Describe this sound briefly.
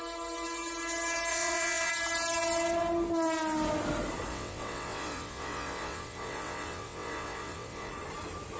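Teesta Torsa Express passing at speed.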